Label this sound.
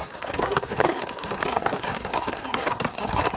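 footsteps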